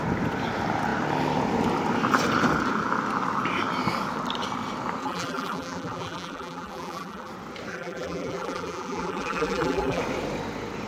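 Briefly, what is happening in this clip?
Steady rushing noise of moving along a paved street: wind on the microphone mixed with tyre rumble over paving stones.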